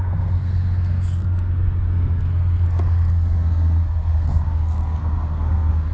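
Steady low hum of an Old Town ePDL kayak's electric-assist pedal drive running, with a few brief faint high ticks.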